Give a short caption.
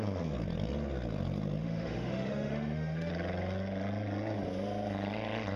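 Rally car engines.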